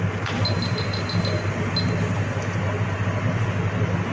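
Hioki 3280-10F clamp meter's continuity buzzer giving short, high beeps as the test probes make and break contact: a sharp click about half a second in, then a quick string of about six beeps and one more about two seconds in. A steady low hum runs underneath.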